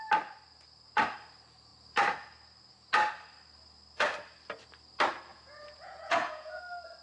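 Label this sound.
machete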